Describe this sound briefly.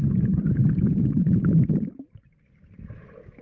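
Muffled underwater sound in a swimming pool.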